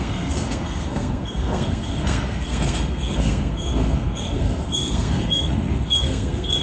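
Long freight train of empty open-top hopper cars rolling past a grade crossing: a steady rumble of wheels on rail with scattered clicks. The crossing bell rings about twice a second throughout, louder in the second half.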